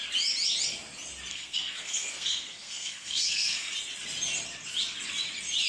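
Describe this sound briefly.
Several caged Gouldian finches calling, with many short, high chirps and squeaks overlapping without a break.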